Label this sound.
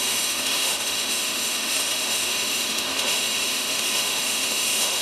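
TIG welder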